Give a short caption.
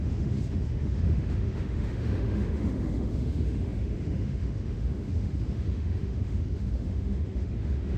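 Freight train rolling past, a steady, loud rumble of wheels on the rails.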